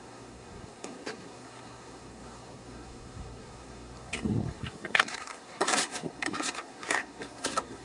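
Linseed oil glugging out of a metal can into a plastic paint tray, with a low thump about four seconds in and a run of irregular knocks and glugs after it, over a steady low hum.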